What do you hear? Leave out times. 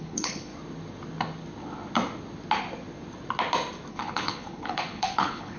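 Close-up chewing of white Turkestan edible clay coated in clay paste.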